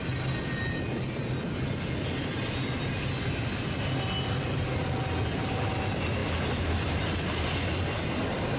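Loaded double-stack intermodal well cars rolling past, a steady rumble of steel wheels on the rails, with faint high wheel squeals now and then.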